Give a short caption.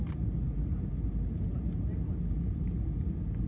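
Airliner cabin noise from a window seat during the descent to land: a steady, loud, low rumble of the jet engines and the airflow over the fuselage.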